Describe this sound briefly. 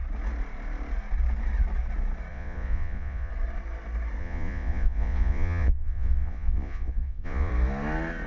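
Suzuki RM125 two-stroke dirt bike engine ridden hard, revving up and down repeatedly with the throttle, over heavy low rumble on a helmet-mounted microphone.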